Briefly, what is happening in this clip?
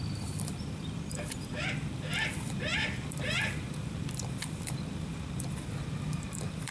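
Sulcata tortoise biting and chewing cherry tomatoes: scattered soft clicks and crunches from its beak.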